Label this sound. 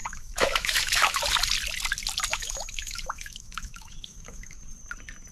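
water splashing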